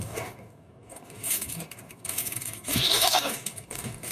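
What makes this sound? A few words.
goat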